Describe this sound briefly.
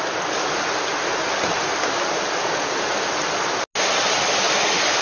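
Whitewater rapids on a canoe slalom course rushing steadily.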